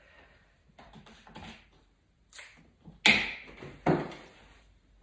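Light clicks and taps from flower stems being handled and worked into an arrangement, then two sharper knocks less than a second apart a little past the middle.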